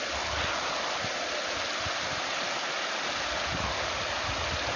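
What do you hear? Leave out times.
Wind buffeting the microphone in irregular low gusts over a steady rushing hiss.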